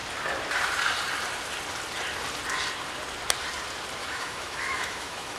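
A fish and crushed-coconut mixture sizzling faintly in a clay pot as it is gently stirred with a metal spoon. The stirring gives soft swells about once a second, and there is one sharp click a little past halfway.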